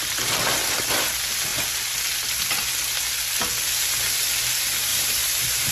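Shredded cabbage coleslaw mix sizzling in melted butter in a stainless steel skillet, with a steady frying hiss and a few light knocks as it is tossed and stirred with a wooden spoon.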